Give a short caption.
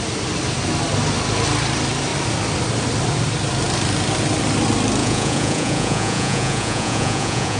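Several go-kart engines running as the karts circle a slick track, a steady drone.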